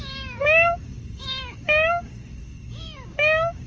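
A young kitten and a person trading meows, the person imitating a cat to coax the kitten closer. The calls alternate, about six short meows in all, louder rising ones answered by fainter falling ones.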